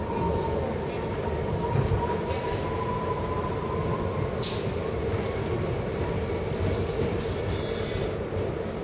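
R160 subway train running on the track, heard from inside the front cab as it approaches a station: a steady rumble with a high whine held throughout, and a short hiss about four and a half seconds in.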